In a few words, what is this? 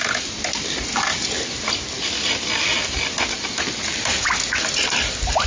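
oil press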